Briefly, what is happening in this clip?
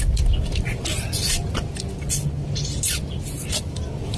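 Close-up eating sounds: chewing and lip smacks, heard as many short, irregular sharp clicks, as people eat rice and crab with their hands.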